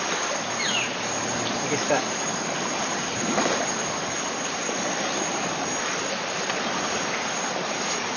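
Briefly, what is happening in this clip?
Steady high-pitched chorus of forest insects, a continuous shrill drone with a faint pulsing.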